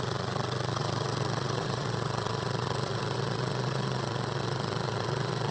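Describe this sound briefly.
Remote-control tracked slope mower's small gas engine running steadily as the mower climbs a steep slope at an angle: an even, low hum with no change in speed.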